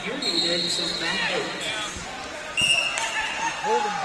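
Overlapping voices of people talking in a gym hall, with a few dull thuds and short, high squeaks mixed in.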